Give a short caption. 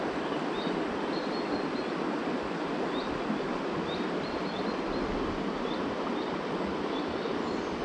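Shallow river water running steadily over a riffle.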